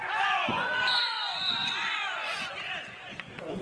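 Several voices shouting and calling at once across a football pitch, with a brief, steady high whistle about a second in.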